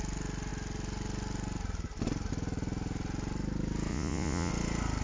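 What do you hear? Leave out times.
Trials motorcycle engine revving up and down as it is ridden, over a haze of noise like wind on a helmet microphone.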